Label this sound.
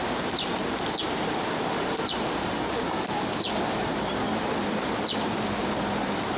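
bird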